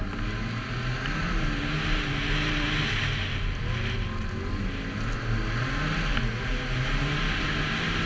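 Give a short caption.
Snowmobile engine running under way.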